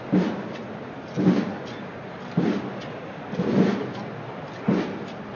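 Slow, evenly spaced thuds, about one a second and five in all, each with a low knock and a short scraping tail, marking the step of a Holy Week procession.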